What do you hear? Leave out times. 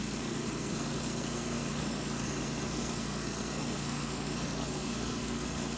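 Woodland Mills HM122 band sawmill running steadily under load, its engine driving the band blade through a pecan cant.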